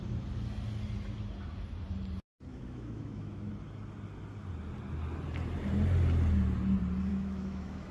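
Car engines in city traffic. After a brief break, a car's engine builds up and accelerates away, loudest about six to seven seconds in, then cuts off suddenly.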